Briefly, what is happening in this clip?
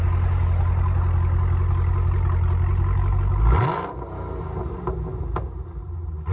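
2019 Dodge Challenger Scat Pack's 6.4-litre HEMI V8 being revved through an exhaust with the mid resonators replaced by Dynomax Race Bullets and the factory rear mufflers kept.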